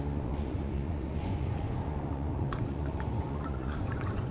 At Zeche Zollverein in Hall 8. The sound of a temporary sound installation by sound artist Christine Kubisch plus steps and voices of visitors during the opening. The title of the work is" Unter Grund". The sound room is composed out of recordings of the 1000 m underground constantly working water pump system underneath the mine areal.
The work has been presented during the festival"Now"
soundmap nrw - topographic field recordings, social ambiences and art places